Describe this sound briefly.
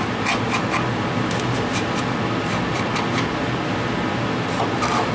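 Small hand reamer scraping and twisting in drilled holes in a plywood engine box, deburring the hole edges. Short, irregular scrapes come and go over a steady room hum.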